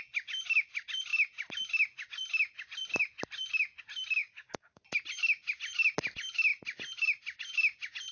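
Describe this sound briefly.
Grey francolin calling.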